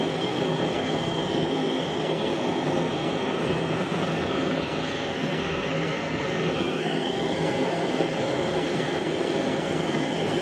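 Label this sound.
blowtorch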